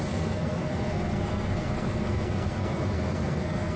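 Pot of beef offal stock at a boil on the stove: a steady low rumble with a faint constant hum.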